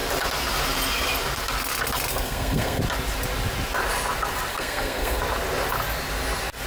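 Scattered light clicks and taps of a metal tube and a 3D-printed PLA hull being handled and fitted together, over a faint low room hum.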